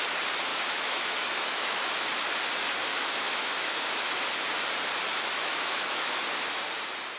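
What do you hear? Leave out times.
Yasu-no-taki, a tall waterfall, rushing steadily with an even hiss of falling water.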